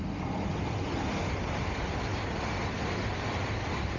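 E5-series Shinkansen Hayabusa running through the station at about 310–320 km/h: a dense rushing roar that builds as it arrives and then holds steady. Near the end it cuts off abruptly as the tail passes, leaving wind from the train's wake buffeting the microphone.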